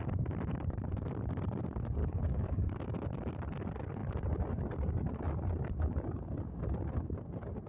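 Steady wind rumbling on the microphone, mixed with the running noise of a slowly moving car.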